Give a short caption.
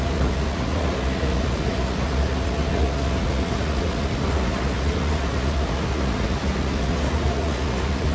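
Long station escalator running: a steady low rumble with a faint, steady tone over it.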